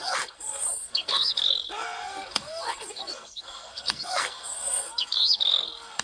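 High chirping and trilling calls, with sharp knocks now and then.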